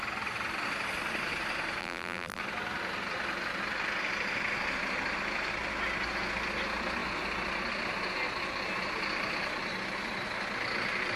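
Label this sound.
fire truck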